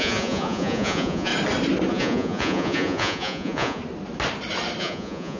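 Knife cutting raw chicken on a plastic cutting board: a run of irregular knocks, about two or three a second, as the blade strikes the board.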